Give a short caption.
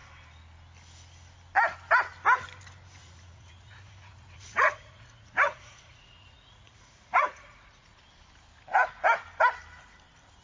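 Dog barking in play while chasing.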